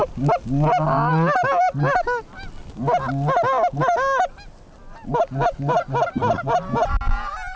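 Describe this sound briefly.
Canada goose honks and clucks.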